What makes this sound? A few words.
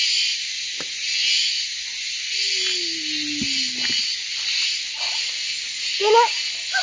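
outdoor ambience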